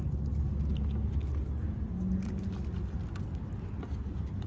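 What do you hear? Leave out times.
Dried clay shell cracking and peeling off blocks of gym chalk, and the chalk breaking apart under fingers: scattered sharp crackles and snaps.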